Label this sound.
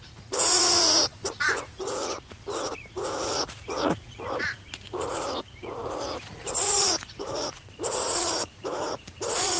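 skunk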